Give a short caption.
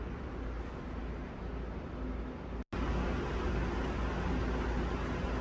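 Steady hum inside a light-rail car, with ventilation and heating noise and several low steady tones.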